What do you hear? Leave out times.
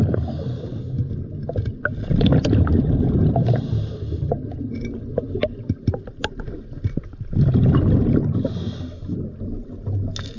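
Scuba diver breathing through a regulator, heard underwater.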